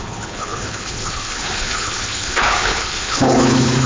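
Bread gulab jamun dough balls frying in hot sunflower oil: a soft, even sizzle, with a brief louder hiss about two and a half seconds in as another ball goes into the oil. A steady droning hum comes in near the end.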